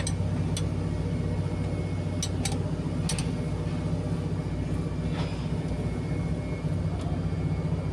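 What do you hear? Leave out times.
Steady low hum of a heavy-machinery diesel engine running.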